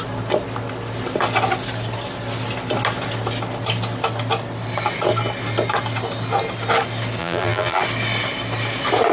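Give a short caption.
Hand scraper with a metal blade scraping the old black finish off an MDF speaker cabinet's top panel, in short, irregular strokes.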